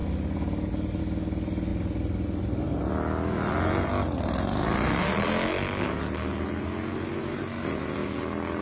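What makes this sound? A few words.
motorcycle engine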